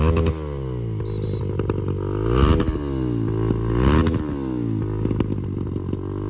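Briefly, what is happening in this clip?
Hero Xpulse 200's single-cylinder engine, fitted with a Norifumi Noctus T5 aftermarket exhaust, revved in repeated throttle blips, each rising and falling in pitch.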